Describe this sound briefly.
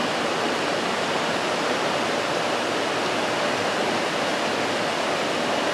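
Mountain river rushing over rocks in rapids: a steady, even wash of water noise.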